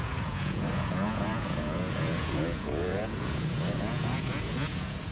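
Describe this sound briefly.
Several dirt bike engines revving hard and repeatedly, their pitch rising and falling and overlapping, as riders fight for traction climbing a steep, rutted dirt hill.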